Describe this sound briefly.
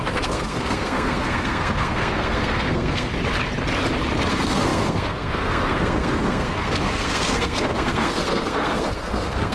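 Wind buffeting an action camera's microphone as a mountain bike runs fast downhill, with tyres rolling over loose dirt and gravel and frequent knocks and rattles from the bike over bumps.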